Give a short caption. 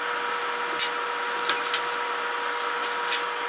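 Scattered light clicks and scrapes of a pocket knife and hands stripping the outer insulation from a welder's black power cord.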